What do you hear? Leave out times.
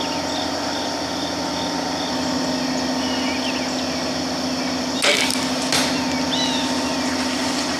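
A bow is shot at a doe.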